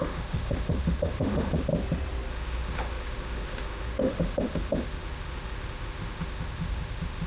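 Light, hollow knocks and taps on a sisal-wrapped cat tree post as Persian kittens clamber on it: a quick run of about ten near the start, then four or five louder ones around the middle.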